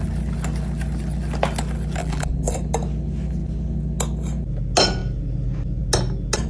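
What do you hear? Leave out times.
Small metal whisk clinking and tapping against a glass mixing bowl as batter is whisked, in scattered sharp ticks.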